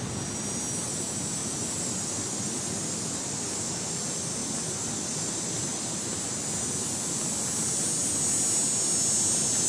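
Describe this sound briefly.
Cicadas calling.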